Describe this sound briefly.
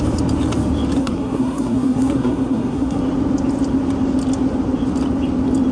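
Steady road drone inside a moving car's cabin, engine and tyre noise on a wet road, with a few faint ticks and rattles scattered through it.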